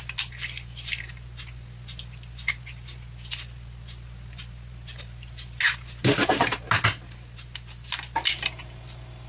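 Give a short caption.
Eggs being cracked and separated by hand: eggshell tapping and crackling, with the shell halves clicking against each other as the yolk is passed between them.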